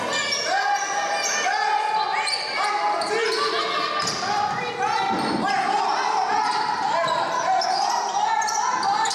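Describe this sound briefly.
A basketball being dribbled and bouncing on a hardwood court during play, with voices calling out, all echoing in a large, near-empty sports hall.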